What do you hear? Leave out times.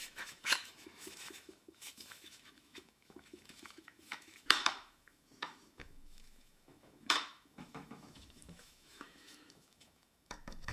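Handling sounds of MOZA AirCross gimbal parts as gloved hands lift them from a foam-lined hard case and fit them together: scattered clicks, taps and clacks of metal and plastic pieces, with rubbing and rustling in between.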